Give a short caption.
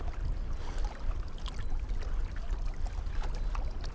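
Wind rumbling on the microphone, with choppy water lapping and slapping against the boat's hull in many small splashes.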